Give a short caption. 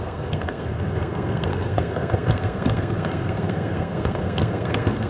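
7mm-scale model railway coaches rolling past on metal track.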